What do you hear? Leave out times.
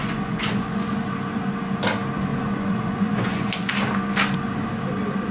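Paper being handled and flipped at a desk: a scatter of short rustles and taps.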